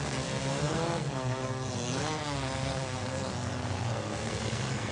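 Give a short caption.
Engines of several wrecked compact demolition-derby cars revving up and down hard, their pitches overlapping and rising and falling again and again.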